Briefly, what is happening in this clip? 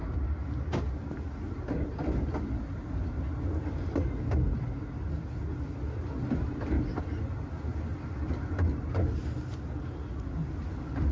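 Carriage of a 15-inch-gauge miniature railway running along the track, heard from on board: a steady low rumble with irregular clicks as the wheels pass over rail joints.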